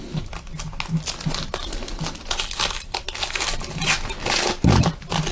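Foil wrapper of a basketball trading card pack crinkling as it is torn open by gloved hands, with a louder rustle a little after four and a half seconds in.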